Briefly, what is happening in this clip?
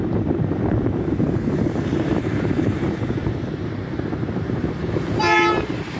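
Motorbike engine running steadily with road noise while riding.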